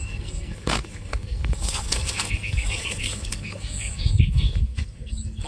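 Outdoor ambience: birds chirping faintly over a low wind rumble on the microphone, with one sharp click about half a second in.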